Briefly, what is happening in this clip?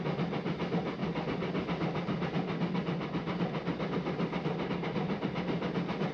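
Narrow-gauge steam locomotive running along the line: a steady hiss of steam over the rumble of the train on the rails.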